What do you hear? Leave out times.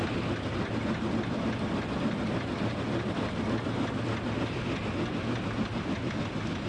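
Steam-hauled train running along the line: wheels rumbling on the track under the steady working of the 0-8-0 tank locomotive.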